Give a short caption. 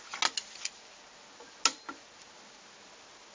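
Cassette deck's cassette door and tape being handled by hand.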